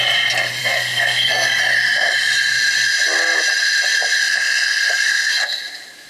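Garden-railway model steam locomotive passing with a steady beat of chuffs, about three a second, over a low hum. Its freight wagons then roll by on the track with a steady high-pitched whine that cuts off about five and a half seconds in.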